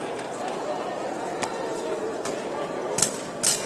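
Several sharp knocks and slaps from a rifle drill team's drill rifles and boots on the floor, the two loudest coming close together near the end, over a steady murmur of voices in a large hall.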